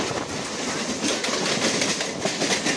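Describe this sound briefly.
Express passenger train coaches running close alongside at speed: a steady rumble with wheels clattering over rail joints in many quick clicks.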